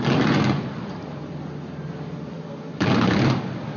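Firework comet volleys: two short rapid salvos of shots, each lasting about half a second, about three seconds apart.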